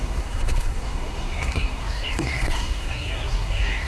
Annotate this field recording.
I wanted to record the frogs, but suddenly a great spotted woodpecker (Dendrocopos major, Buntspecht) arrived and started working on the wooden pole where the left microphone was attached too. So it goes. (Sony PCM D50, DPA 4060)